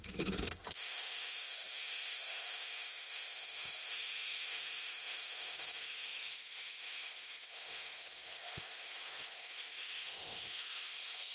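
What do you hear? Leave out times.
An angle grinder whining steadily against the steel hammer head.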